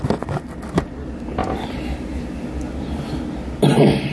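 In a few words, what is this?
cough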